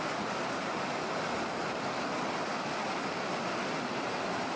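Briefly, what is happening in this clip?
Mountain stream rushing steeply down over rocks as a cascade of white water: a steady, unbroken rush of splashing water.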